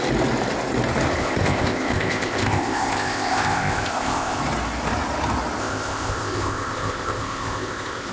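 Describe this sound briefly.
Pre-war Lionel M10000 O-gauge tinplate streamline toy train running steadily on its track.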